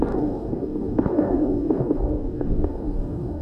Highfield Campus, Southampton, UK - 015 Sculpture
contact mikes on two of four uprights of Justin Knowles' Steel Forms
University Rd, Southampton, UK, 15 January 2017, ~18:00